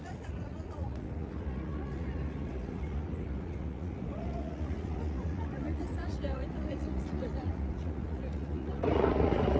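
Steady low outdoor rumble with faint, scattered voices of people nearby. About eight and a half seconds in it turns suddenly louder and busier.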